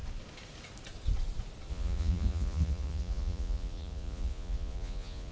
Soundscapes > Urban
Car passing – Dog barks
Tres autos pasando por calle de pueblo, perro ladra luego otro más pequeño unos pasos sobre hojas (Tascam D60d A+B) Estereo | Three cars pass along a village street, dog barks. Then a smaller one, a few steps on leaves (Tascam D60d A+B) Stereo.
bark, dog, car